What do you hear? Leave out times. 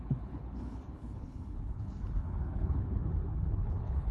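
Low, steady rumbling noise in the cabin of a Nissan Leaf electric car in a traffic jam, with no engine note.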